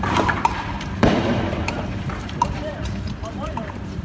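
A single loud gunshot about a second in, sharp and with a short echo after it, amid people shouting in the street.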